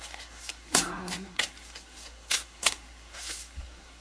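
Tarot deck being shuffled and handled by hand: a string of separate sharp card snaps and flicks, irregularly spaced, roughly two a second. A brief hummed vocal sound comes about a second in, and a soft low thump near the end.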